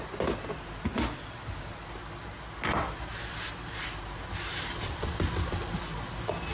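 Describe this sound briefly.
Sharp knocks and taps on a kitchen work surface as bread dough balls are handled.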